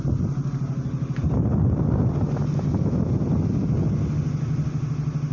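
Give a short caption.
Steady hum of the tugboat's machinery on deck, with wind buffeting the microphone.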